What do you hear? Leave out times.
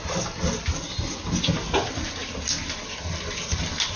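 Light, scattered clicks and taps of small screws being started into a Solex carburetor's top cover and of the metal parts being handled.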